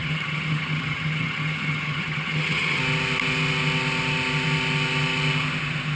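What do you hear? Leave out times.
A steady electrical hum from equipment in the test hall.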